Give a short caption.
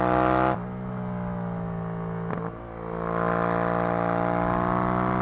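Yamaha MT-07's parallel-twin engine through an Arrow full exhaust system, pulling hard under acceleration. Its pitch climbs and drops back several times as the rider shifts up through the gears.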